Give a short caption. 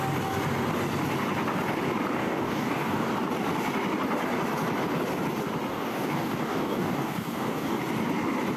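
Passenger train passing close by. The diesel-electric locomotive's engine runs with a steady hum as it approaches.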